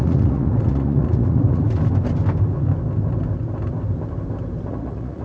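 Road and drivetrain noise heard inside a 2009 Fiat Doblo cargo van's cabin as it slows down: a steady low rumble that fades gradually, with a few faint ticks and rattles.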